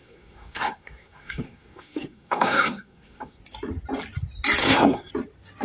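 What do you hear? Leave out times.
Metal spatula scraping and knocking against a metal kadhai as a wet ridge gourd curry is stirred: irregular scrapes and clicks.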